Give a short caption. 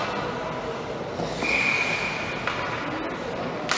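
Skate blades scraping and carving on rink ice.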